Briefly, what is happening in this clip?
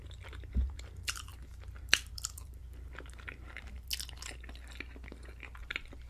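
A person chewing garlic bread and creamy alfredo pasta right at the microphone, with irregular crunches and clicks, a few of them louder.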